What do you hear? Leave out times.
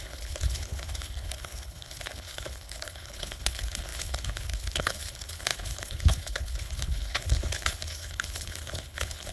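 Miso-marinated redfish fillet grilling over charcoal in a shichirin: a steady sizzle with frequent small crackling pops from the fat and marinade dripping on the coals.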